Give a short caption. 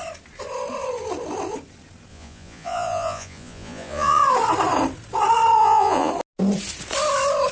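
Cats yowling during mating.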